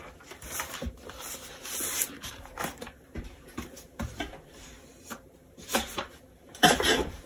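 Paper being handled and pages turned: scattered rustles, light clicks and scrapes, with one louder rustle about six and a half seconds in.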